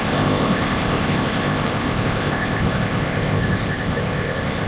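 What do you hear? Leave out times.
Steady machinery noise of a running rubber extrusion and vulcanization line: an even hiss with a few steady high-pitched whines, unchanging throughout.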